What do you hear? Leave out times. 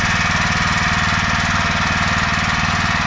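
Dual-fuel portable generator's engine running steadily at constant speed on gasoline, during its break-in run.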